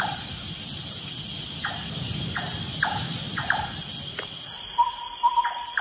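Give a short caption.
Tropical forest night ambience: a steady high drone of calling insects.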